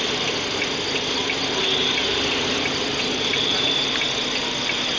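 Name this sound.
turn signal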